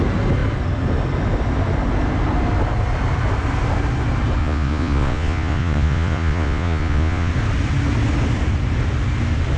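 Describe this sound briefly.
Steady, loud wind rush and low buffeting on a GoPro Hero 5's microphone while riding fast along a road.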